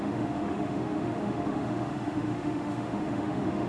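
A steady, even hum of an electric motor running, low-pitched.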